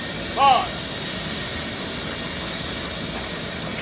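One short shouted drill command about half a second in, followed by a steady low outdoor rumble.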